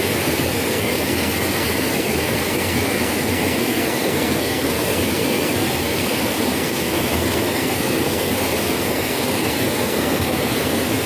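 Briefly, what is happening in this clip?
Forest stream rushing steadily, a constant, even wash of flowing water.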